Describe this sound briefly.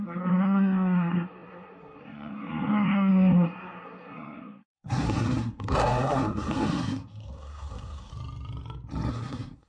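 Several different animal recordings cut one after another.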